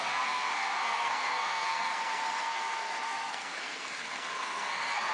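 Large ice-arena audience applauding steadily. The applause dips a little about three and a half seconds in, then swells again.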